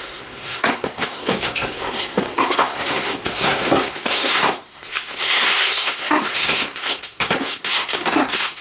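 A cardboard box being opened and handled: flaps bending and scraping, cardboard rustling and foam packing blocks rubbing as a new aluminium radiator is lifted out. The sound comes as irregular rustles, scrapes and knocks, with a longer scrape about three and a half seconds in.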